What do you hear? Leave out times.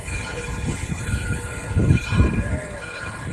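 Frisco 1630 2-10-0 steam locomotive moving slowly with a steady low rumble and hum.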